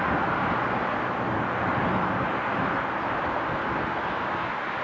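Freight train rolling past: a steady rumbling noise of wagons running on the rails.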